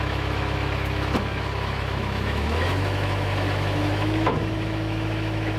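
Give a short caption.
Engine of a Moffett truck-mounted forklift running steadily.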